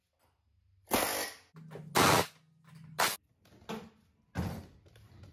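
Pneumatic air hammer with a chisel bit, hammering on the steel ceiling panels of a school bus to shear off rivet heads. It fires in about five short bursts of different lengths, the loudest a little after one and two seconds in.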